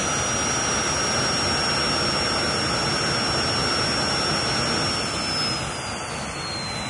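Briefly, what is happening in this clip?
Homemade turbojet engine built around a Holset turbocharger wheel, running on a test stand: a steady jet rush with a high turbine whine.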